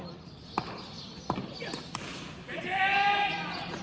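Cricket ball bouncing on the asphalt and struck by the bat: two sharp knocks about three quarters of a second apart, followed by a long, high-pitched shout from a player as the batsmen run.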